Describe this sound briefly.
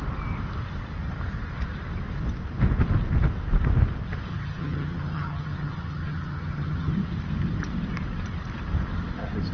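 Wind buffeting the camera microphone in open country under a thunderstorm.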